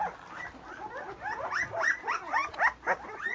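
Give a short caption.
Litter of two-week-old puppies squeaking and whining, many short high cries overlapping without a break.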